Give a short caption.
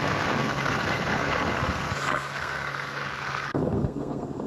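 Motorboat's outboard motor running steadily under way, a constant low hum with a hiss of water and air over it.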